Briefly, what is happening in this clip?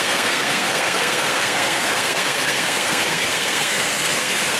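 Several battery-powered Plarail toy Shinkansen trains running together on plastic track: a steady, dense mechanical noise, with a mid-pitched hum that swells and fades a few times as trains come close and move away.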